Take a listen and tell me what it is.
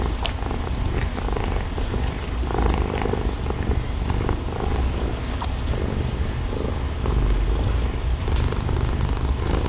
Sound effects > Animals
Subject : Pearl and Perran cats, mother and daughter, having their typical argument after snuggling. Probably Pearl cleaning Perran a bit too aggressively and Perran's retaliation escalating the situation until Pearl chases her... Date YMD : 2025 November 26 around 11h30 Location : Albi 81000 Tarn Occitanie France. Hardware : Dji Mic 3 as mic and recorder. Weather : Processing : Trimmed and normalised in Audacity. L= mic close to the cats. It gets bumped to there's a clip which I copy/pasted an attinuated unclipped version after. R = Mic on a drying rack 1.5m away ish. Notes : I was in the room, my desk is 1.5m away, so human noises may apply.